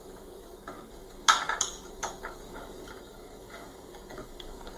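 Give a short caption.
Irregular sharp clicks and taps of a screwdriver turning an M4 screw that fastens a metal switching power supply to an MDF printer frame, with about ten louder knocks among fainter ticks.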